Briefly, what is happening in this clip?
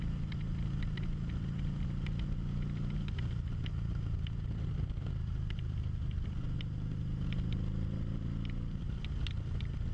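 2013 Harley-Davidson V-Rod Muscle's liquid-cooled V-twin running steadily under way, heard from the rider's seat.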